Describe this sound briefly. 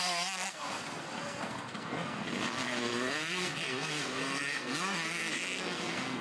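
Dirt bike engines racing past, the pitch repeatedly rising and falling as the riders work the throttle.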